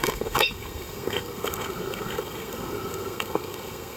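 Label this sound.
boat on water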